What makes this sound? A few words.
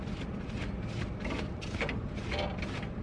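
nut and threaded rod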